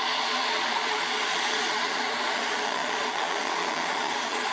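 ATR 72 twin-turboprop airliner's engines and propellers running steadily while it lines up for takeoff: a steady drone of several propeller tones over a rushing noise.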